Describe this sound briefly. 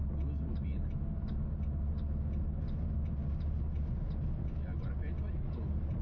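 Steady drone of a Mercedes-Benz Atego 3030 truck's diesel engine and road noise heard inside the cab while cruising at highway speed.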